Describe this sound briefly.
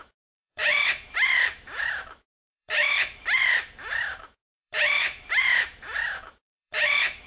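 Blue-and-yellow macaw squawking: harsh calls in groups of three, each call falling in pitch.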